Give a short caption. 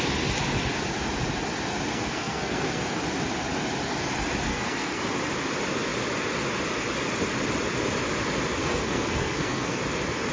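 Ocean surf breaking and washing up a sandy beach in a steady, unbroken wash, with a low rumble of wind on the microphone.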